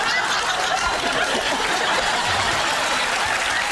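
Studio audience laughing and applauding.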